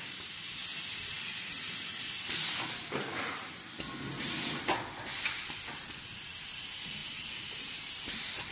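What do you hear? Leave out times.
Pneumatic popcorn-cup filling and sealing machine running.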